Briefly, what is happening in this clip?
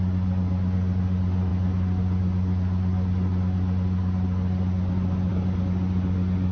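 Airboat engine and propeller running steadily at cruising speed: a loud, constant deep drone that neither rises nor falls.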